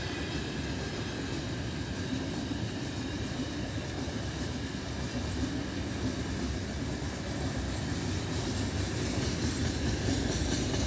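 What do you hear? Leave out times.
Long, heavy freight train of new open-top gondola wagons rolling past at speed.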